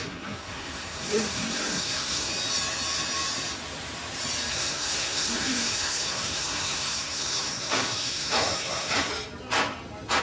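Machine-shop noise at a lathe holding a large cast-iron V-belt pulley: a steady hiss through the middle, with a few sharp metallic knocks near the start and a quick run of them, about two a second, near the end.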